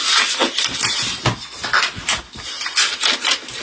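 Craft supplies and paper handled on a desktop: an irregular run of light taps, knocks and rustles.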